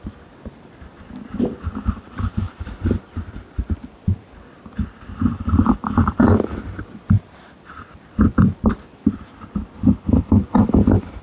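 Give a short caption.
A small metal spatula crushing and scraping pressed powder in a makeup palette's metal pans.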